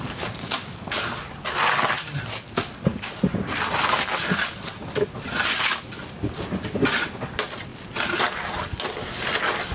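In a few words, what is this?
shovel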